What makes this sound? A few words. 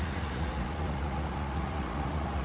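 tram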